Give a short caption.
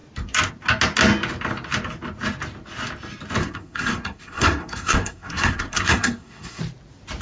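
Phillips screwdriver clicking and scraping in the screws that hold down a CPU heatsink-fan cooler, with knocks as the cooler and metal PC chassis are handled. The clicks run irregularly.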